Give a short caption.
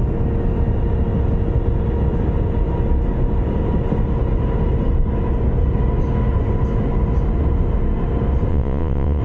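A train running along the track.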